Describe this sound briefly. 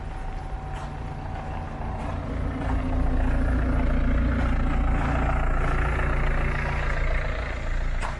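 A motor vehicle's engine passing on the street.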